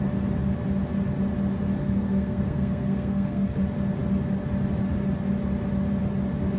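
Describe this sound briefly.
MAN Lion's City city bus driving, heard from inside the passenger cabin: a steady engine and road hum with a constant low drone.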